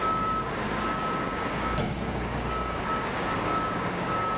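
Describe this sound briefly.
A vehicle's reversing alarm beeping steadily over a heavy engine running.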